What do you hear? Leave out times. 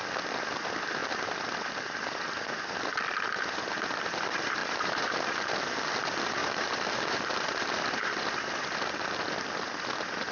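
Wind rushing over the camera's microphone on a moving trike: a steady hiss with occasional crackles and clicks.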